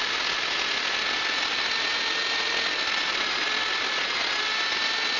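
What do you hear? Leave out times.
Electric die grinder with a small pink grinding stone, mounted on a lathe tool post, running with a high steady whine while it grinds a spinning tap into an endmill.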